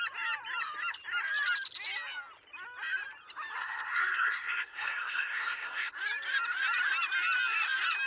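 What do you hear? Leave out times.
A large flock of birds honking and calling all at once, a dense chorus with a few brief lulls.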